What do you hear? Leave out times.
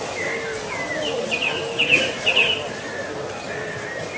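Daytime town-square ambience.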